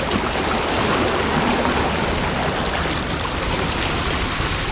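Small sea waves washing and splashing steadily against the rocks of a breakwater.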